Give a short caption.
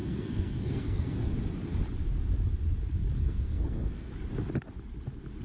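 Wind buffeting the microphone over small waves washing and foaming across a shallow rocky reef flat.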